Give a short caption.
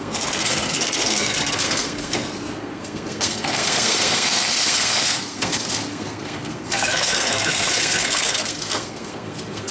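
Fully automatic single-wire chain link fence machine running and weaving diamond mesh.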